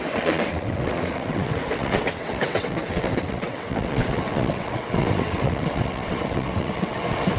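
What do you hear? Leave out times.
Andaman Express passenger train running along the track, heard from on board: a steady loud rumble of coach wheels on rails with irregular clickety-clack over the rail joints and a few sharper clanks.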